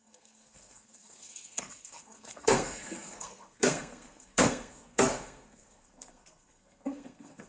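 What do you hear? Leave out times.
Rabbits thumping in a wooden hutch.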